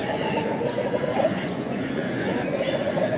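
Indistinct voices of people talking in an outdoor plaza, with no words clear.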